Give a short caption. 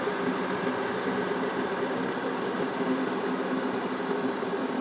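Hodekt electric kettle heating water: a steady rushing hiss.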